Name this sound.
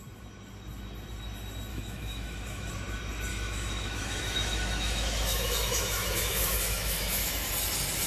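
freight train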